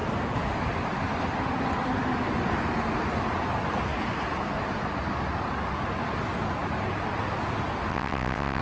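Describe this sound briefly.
Steady freeway traffic noise: an even rush of passing cars and trucks with no single vehicle standing out.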